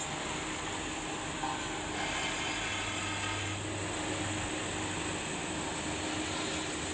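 A Sakai road roller's engine running steadily as the machine rolls over fresh asphalt, a constant mechanical drone with a low hum that swells for a moment about one and a half seconds in.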